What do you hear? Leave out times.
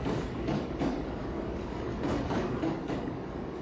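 New York City subway train running through the station, its wheels clattering over the rail joints.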